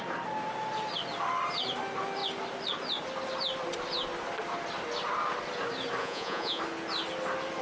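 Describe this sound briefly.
Birds calling.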